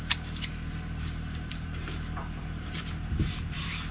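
A knife and fork on a plate as steak is cut: a sharp click about a third of a second in and a fainter one just after, over a steady low hum. A short low vocal murmur near the end.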